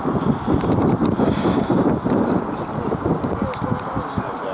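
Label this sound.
voices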